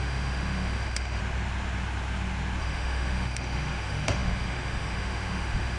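Steady low hum and hiss of background noise, with three short sharp clicks in the middle stretch: computer mouse and keyboard clicks while text is edited.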